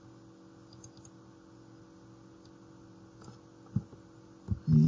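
A few faint computer mouse clicks and key presses while text is selected and edited, with one firmer click about four seconds in. Near the end comes a brief, louder low sound with a steady pitch, lasting about half a second.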